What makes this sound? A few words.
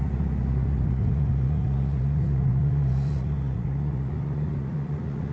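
car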